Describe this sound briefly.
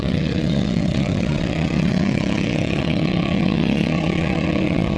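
A boat engine running steadily at a constant pitch, a low hum with some splashing and wind noise above it.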